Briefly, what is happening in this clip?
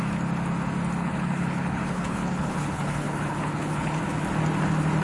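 Ram 2500 heavy-duty pickup truck driving at a steady speed, its engine holding an even drone over tyre and road noise.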